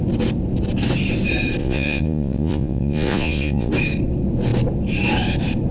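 A person chewing a mouthful of ramen noodles with the mouth closed: faint, soft wet mouth sounds with a few small clicks, over a low steady hum.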